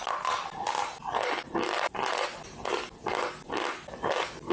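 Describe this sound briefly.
Close-miked biting and chewing of dry eating chalk.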